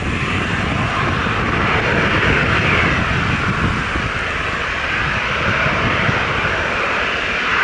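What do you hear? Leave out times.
Boeing 737-900ER airliner's CFM56-7B turbofan engines running at low taxi power as the jet taxis toward the listener.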